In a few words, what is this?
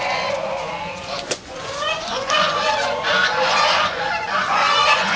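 goose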